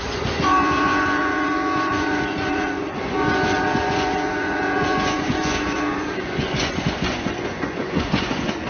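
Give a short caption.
Amtrak GE P42DC diesel locomotive sounding its multi-chime air horn for grade crossings: long blasts with one short among them, the grade-crossing signal of long, long, short, long. The last long blast drops in pitch as the locomotive passes, and two more long blasts follow at the lower pitch.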